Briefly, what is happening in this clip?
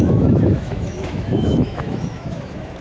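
Street ambience with people's voices close by.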